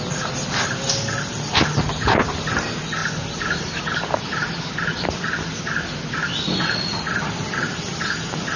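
Insects chirping in a steady fast pulse, with a second chirp repeating about three times a second. About one and a half seconds in come two light knocks, the loudest sounds, from the small steel bowl as flour is worked in it by hand, with a few fainter ticks later.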